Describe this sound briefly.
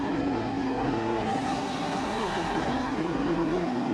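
Pullman-Standard R46 subway train standing at the platform with a steady multi-tone hum, broken by two short bursts of air hiss.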